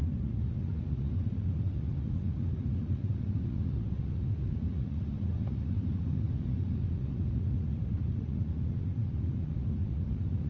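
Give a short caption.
Airliner cabin noise during descent: the steady low rumble of jet engines and airflow, heard from inside the cabin at a window seat over the wing.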